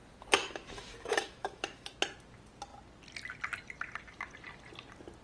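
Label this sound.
pouring water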